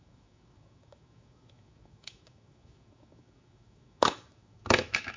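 A sharp pop as the plastic lid comes off a Play-Doh tub, about four seconds in, followed a moment later by a quick run of plastic clicks and clatters as the lid is set down on the table.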